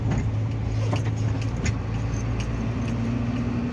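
Steady hum of a car's engine and road noise heard from inside the moving car, with scattered light clicks and rattles in the cabin. A second, higher steady tone joins about three seconds in.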